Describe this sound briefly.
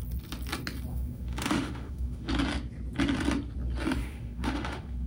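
Crunchy chewing of a raw jalapeño stuffed with cream cheese and a Takis rolled tortilla chip.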